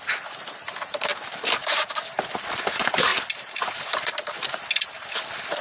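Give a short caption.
Scattered clicks, knocks and rustles of a plastic oil drain container, cardboard and tools being handled.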